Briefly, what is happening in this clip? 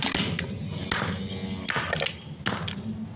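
Ivermectin deworming tablets being pressed out of their blister pack: a dozen or more irregular sharp snaps and crackles of the foil and plastic.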